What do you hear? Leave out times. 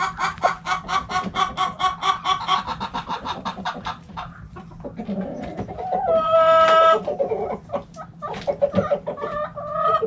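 Backyard hens clucking in a coop.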